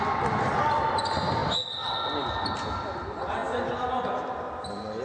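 Youth basketball game on a wooden gym floor: a bouncing ball and running feet, with players' shouting voices and short high squeaks, echoing in a large sports hall. The noise drops abruptly about one and a half seconds in.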